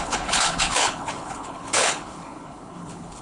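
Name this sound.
toy blaster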